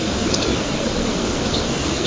Soundscapes > Nature
Birds and rain sounds
Birds sounds in the village and soon it started to rain
birds, field-recording